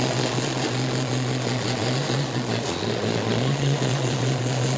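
Red International Harvester pulling tractor's turbocharged diesel running hard under load as it drags the weight-transfer sled, with a high, wavering turbo whistle over the engine note. The engine pitch sags about three seconds in, then climbs back up.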